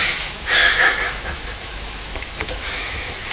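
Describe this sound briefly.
A boy crying: irregular sobs, sniffs and gasping breaths.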